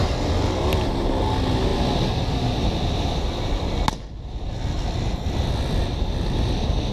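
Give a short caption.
Yamaha XTZ dirt bike and other motorcycles running as they ride down a street, heavily mixed with wind buffeting on the camera microphone.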